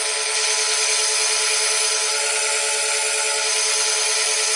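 Wood lathe running steadily while sandpaper is held against the small spinning wooden workpiece, a steady rubbing hiss over the motor's whine.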